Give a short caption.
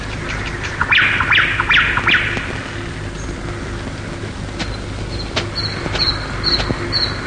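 Birds calling in a series of short phrases, each a quick run of repeated notes or a brief trill.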